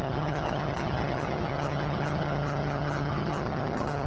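Cummins 230 diesel engine of a 1965 Brockway 257T truck idling steadily.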